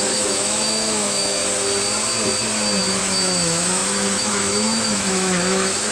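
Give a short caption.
Upright bagless vacuum cleaner running continuously as it is pushed over a rug: a steady motor whine, with the lower hum wavering slightly in pitch as the head moves.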